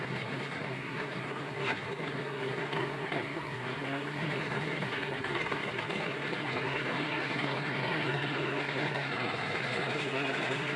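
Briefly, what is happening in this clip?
Mercury 25 hp outboard motor running under way, with water rushing behind the boat.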